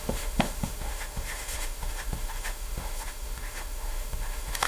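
Marker writing on a whiteboard: a run of short, irregular strokes and taps of the felt tip as words are written.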